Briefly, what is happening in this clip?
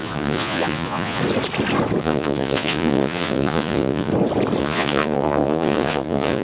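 Wind buffeting the microphone, with choppy water slapping and splashing against a kayak's hull: a steady rush broken by frequent small splashes.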